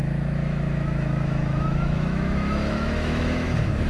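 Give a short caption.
Motorcycle engine pulling away from a standstill and accelerating.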